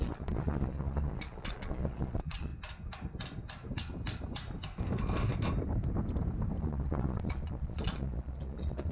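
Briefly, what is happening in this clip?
Runs of sharp metallic clicks from hand tools working the steel mounting bracket on a tower.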